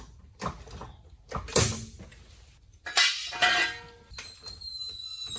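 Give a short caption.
Sharp metal clanks and knocks from taking out an axle stand and working a hydraulic trolley jack.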